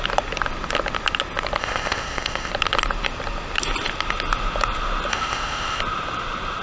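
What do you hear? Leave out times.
Steady rush of water pouring over a low river dam, with frequent small clicks and taps of fishing gear being handled close by.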